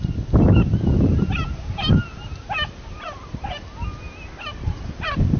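A beagle baying on a rabbit's track, a steady string of short falling cries about one or two a second with a few longer drawn-out notes, heard at a distance. A low rumbling noise comes near the start and again near the end.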